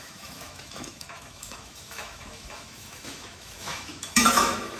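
A litter of American bully puppies moving about on wood-shaving bedding: light rustling and scratching of paws and shavings, with one louder, brief noise near the end.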